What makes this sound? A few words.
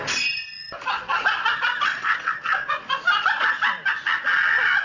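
laughter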